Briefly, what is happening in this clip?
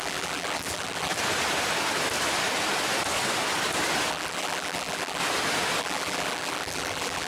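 A ball kicked on an indoor court and thudding off a wall.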